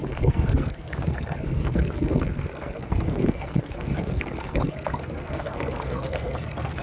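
Storm water welling up out of a full dry well's two ports under a shallow pool of river stones, bubbling and trickling steadily. The surrounding soil is already saturated, so the well is overflowing rather than draining.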